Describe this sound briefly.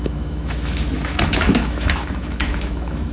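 A Yorkshire terrier puppy moving about and playing on a tile floor.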